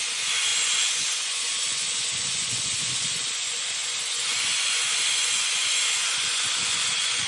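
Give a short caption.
Power sanding an ash bowl: a scalloped sanding disc hissing steadily against the spinning wood.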